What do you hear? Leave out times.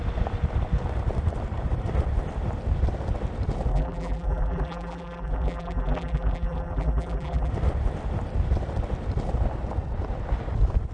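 Car driving on a gravel road: steady low road rumble with a dense clatter of small stones under the tyres and a faint steady hum.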